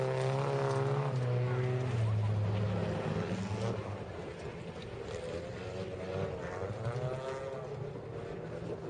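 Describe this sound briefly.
Several race cars' engines revving hard and easing off as they race around a gravel track, the pitch climbing and falling over and over through gear changes and corners.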